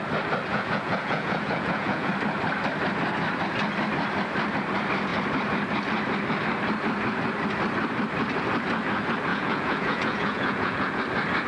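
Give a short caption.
South Maitland Railways steam tank locomotive (a 2-8-2T of the 10 class) working a train of coal wagons, with steady exhaust and running noise throughout.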